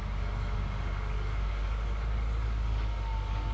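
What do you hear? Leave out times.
Diesel engines running steadily at close range: a John Deere tractor idling while a New Holland skid steer loader works, loading feed into a wagon.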